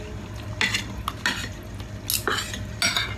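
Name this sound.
cutlery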